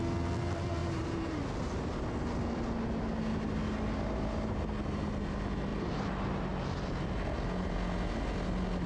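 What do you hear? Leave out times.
CF Moto 700 CL-X Heritage's parallel-twin engine heard from the rider's seat while cruising. Its pitch falls as the throttle closes early on and holds lower.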